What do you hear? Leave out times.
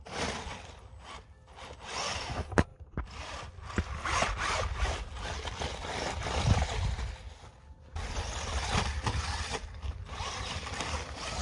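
A WLtoys 12427/12428 RC buggy's electric motor and gears whining in uneven bursts of throttle, stopping and starting with short gaps, as it climbs over rock slabs, dirt and gravel.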